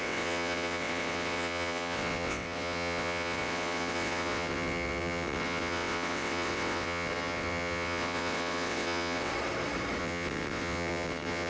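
Dyson Ball Animal upright vacuum cleaner running steadily as it is pushed over carpet, a constant motor noise with a steady high whine, dipping momentarily about two and a half seconds in.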